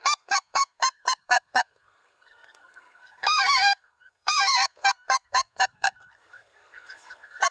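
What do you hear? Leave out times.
Goose honking in quick, evenly spaced runs of loud calls: four runs of rapid honks and one long wavering call.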